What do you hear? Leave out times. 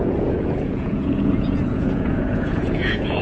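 A boat engine running with wind and water noise.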